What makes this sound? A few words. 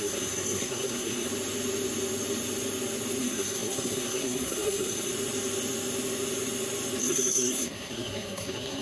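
metal lathe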